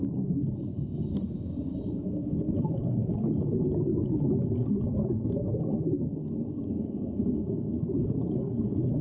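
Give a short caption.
Muffled underwater rumble and bubbling from scuba divers' exhaust bubbles, heard through a camera's waterproof housing. It is steady.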